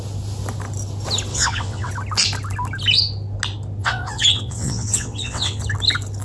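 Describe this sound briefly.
Budgerigar chirping and chattering in short bursts while pecking at a wooden spinning toy, with scattered sharp clicks and rattles from its plastic balls, which have bells inside, as the beak strikes them and they turn; the clicks are the loudest sounds.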